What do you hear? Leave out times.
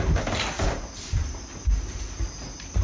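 Footsteps on a hard indoor floor: an irregular run of low thumps.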